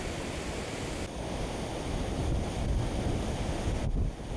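Water rushing through a dam's outflow, a steady loud hiss of moving water, with wind buffeting the microphone in uneven gusts from about halfway through.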